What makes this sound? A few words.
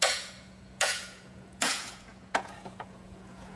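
machete chopping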